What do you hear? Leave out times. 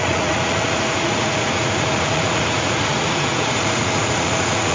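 Homemade band sawmill running steadily.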